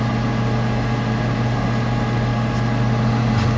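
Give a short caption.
Steady electric hum of a K40 CO2 laser cutter with its cooling water pump running.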